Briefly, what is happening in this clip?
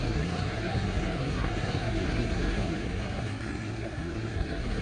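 Sleeper coach's diesel engine running as the bus pulls past close by.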